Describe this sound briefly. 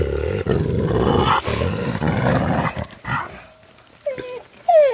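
Gray wolves squabbling.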